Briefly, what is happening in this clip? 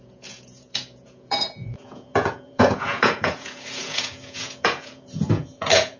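Walnut shells and kernels handled on a stone countertop.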